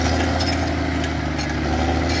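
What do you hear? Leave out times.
Cat D7R crawler bulldozer's diesel engine running steadily under load, with track clatter and knocking of rocks.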